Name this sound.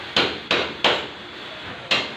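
hammer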